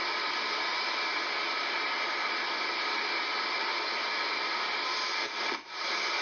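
Static hiss from an Icom IC-R8500 communications receiver tuned in AM mode across the 29 MHz band, with several faint steady whistle tones in it. It dips briefly about five and a half seconds in. No station is coming through: the band is empty.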